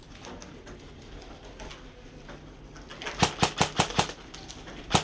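Airsoft gun firing two rapid strings of shots, about six a second: the first starts about three seconds in, the second near the end.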